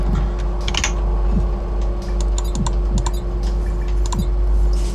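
Keyboard and mouse clicking at a computer, with a sharper burst of clicks about a second in, over a steady low electrical hum.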